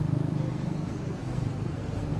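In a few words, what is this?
engine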